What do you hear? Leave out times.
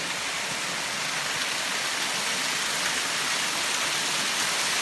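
Small waterfall and stream splashing over rocks.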